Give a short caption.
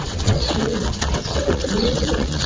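Goat kid chewing fresh Swiss chard leaves close up, a run of small crunching and rustling clicks.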